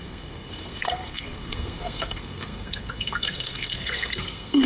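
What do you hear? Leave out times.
Water sloshing and dripping in a metal mess tin as it is scrubbed and washed out, with a spoon clinking against the sides in sharp, irregular taps.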